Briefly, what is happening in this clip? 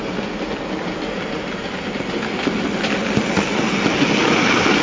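Model railway trains running on the layout's track: wheels clicking over the rail joints with a steady running rumble.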